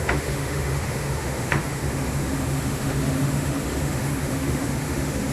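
Steady hum and hiss in the kitchen while long beans and onion cook in a nonstick frying pan on a gas stove, with two short ticks about half a second and one and a half seconds in.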